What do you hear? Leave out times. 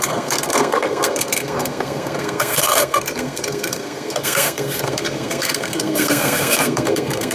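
Cordless drill running in repeated short bursts, its motor whine rising and falling, while driving screws to mount an amplifier inside a boat console. Knocks come between the runs.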